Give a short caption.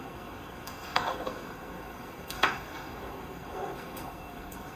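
Kitchen utensils clinking against a cooking pot as the boiling rice is checked: a handful of sharp, separate clinks and taps.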